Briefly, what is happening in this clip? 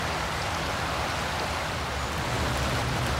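Steady, even hiss of water, either a shallow forest creek running or rain falling, with no single event standing out.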